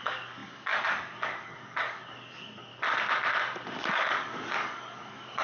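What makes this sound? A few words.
fireworks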